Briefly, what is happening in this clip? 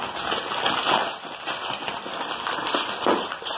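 Clear plastic wrapping crinkling and rustling in irregular bursts as it is handled and pulled open.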